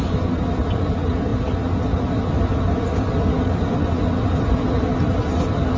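A steady low rumble with a fainter hiss over it, unbroken and without speech.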